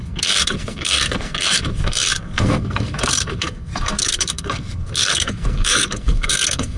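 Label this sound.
ratchet wrench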